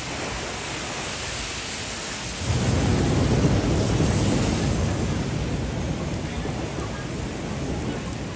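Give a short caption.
Rain falling on a city street.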